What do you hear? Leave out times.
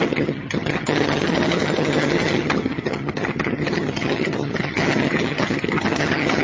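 Rapid, continuous gunfire: many shots following one another with no break.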